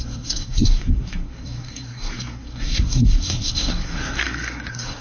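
A cloth rag rubbing over a Glock pistol slide in gloved hands, wiping off the sprayed solvent: soft, irregular rubbing with a couple of light knocks about one and three seconds in.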